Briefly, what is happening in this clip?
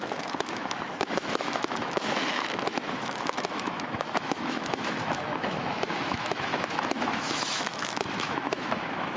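Many fireworks going off at once: a dense, continuous crackling and popping of rockets and firecrackers.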